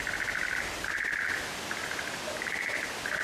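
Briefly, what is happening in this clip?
A chorus of frogs calling from a forest pond.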